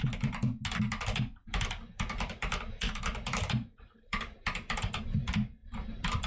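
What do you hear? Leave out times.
Fast, continuous typing on a custom YMDK Wings mechanical keyboard with Akko Jelly Black switches, a rapid clatter of keystrokes.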